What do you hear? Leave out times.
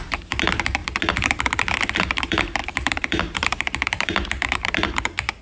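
Steady, fast typing on a Vortex PC66 mechanical keyboard with Dareu Blue switches and MT3 Black Panther keycaps: dense runs of key clacks, broken by a few short pauses.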